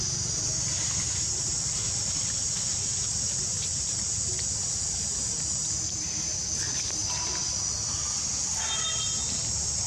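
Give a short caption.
Insects droning steadily in a high, even band, over a low rumble of outdoor background noise.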